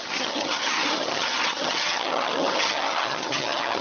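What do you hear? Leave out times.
Fish-feed pellets rattling and rustling in a plastic basin as a hand stirs them, made up of many small clicks.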